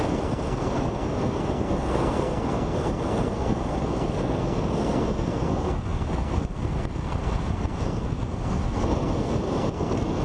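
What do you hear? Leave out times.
Royal Enfield motorcycle's single-cylinder four-stroke engine running steadily through its stock exhaust while riding at an even speed.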